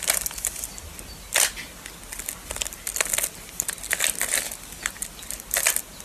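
Plastic 3x3 puzzle cube being turned by hand through an algorithm: irregular clicks and clacks of the layers snapping round, the sharpest about one and a half seconds in and a quick run of smaller clicks in the second half.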